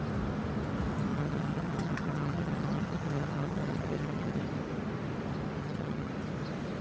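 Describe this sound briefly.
Pressure washer running steadily: a constant motor hum with a hiss over it.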